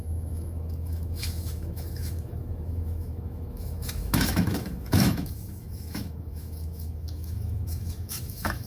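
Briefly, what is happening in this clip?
Handling noises from setting a wooden board on a rusty metal barrel and moving a plastic utility cart: light clattering with two sharp knocks.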